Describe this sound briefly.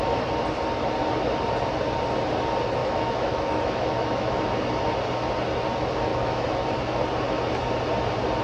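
Steady, unbroken noise from the cooling fans of lab test instruments, with a low hum and a faint high steady tone running through it.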